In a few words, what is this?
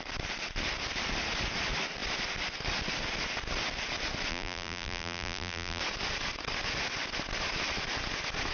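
firecrackers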